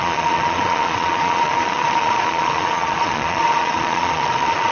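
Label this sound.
lathe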